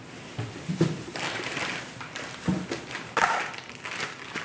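Household handling sounds: several knocks and thuds, with bursts of plastic-bag rustling, as groceries are taken out and put away in kitchen cabinets.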